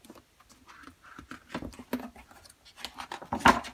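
A page of a large picture book being turned by hand and pressed flat: paper rustling with soft scattered clicks, the loudest rustle near the end.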